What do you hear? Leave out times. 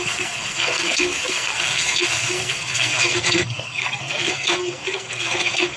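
Fish curry boiling in a kadai (wok), a steady bubbling hiss with many irregular pops and clicks.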